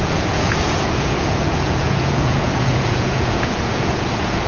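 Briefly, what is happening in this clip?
Steady rushing noise, even and unbroken.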